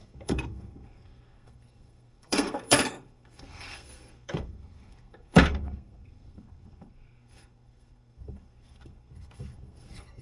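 Hands working the clutch and drive belt of a vintage snowmobile: a few sharp knocks, the loudest a quick pair about two and a half seconds in and another about five and a half seconds in, with a short stretch of rubbing and scraping in between.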